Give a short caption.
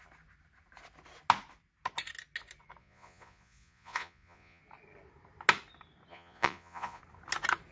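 Irregular clicks, taps and scraping as hands work plastic interior trim and tubing inside a car, with a few sharper knocks among lighter clatter.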